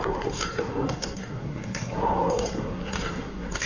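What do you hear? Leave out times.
Close-up eating sounds: a person chewing mouthfuls of puri with aloo dum, with wet smacking and many small mouth clicks in quick succession.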